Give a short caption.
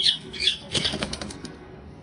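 Indian ringneck parakeets flapping their wings in flight, in bursts, with short shrill calls.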